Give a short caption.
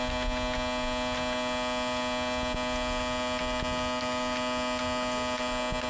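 Steady hum made of several fixed tones, unchanging throughout.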